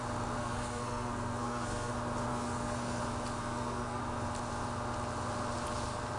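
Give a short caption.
A loud, steady droning hum made of several held tones.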